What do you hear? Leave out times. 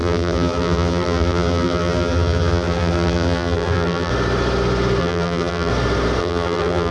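Compact tractor's diesel engine running steadily at an even speed, heard close up from the driver's seat. The wheels churn through paddy mud and water.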